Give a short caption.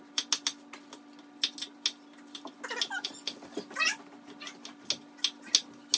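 Kitchen knife cutting apples into pieces on a white cutting board.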